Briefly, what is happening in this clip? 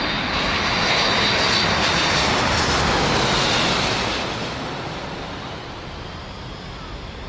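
Boeing C-17A Globemaster III's four Pratt & Whitney F117 turbofans passing low overhead.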